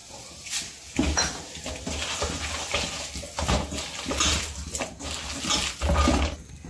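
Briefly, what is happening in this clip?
Hand mixing gram-flour (besan) batter in a steel bowl.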